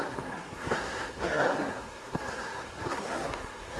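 A hiker breathing hard in quick, regular breaths while walking uphill, with light footsteps on a dirt trail.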